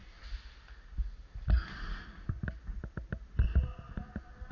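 Irregular knocks and clicks from a shaking worn camera and rattling gear as the player moves, with one louder knock about two seconds in and a run of quicker clicks after it.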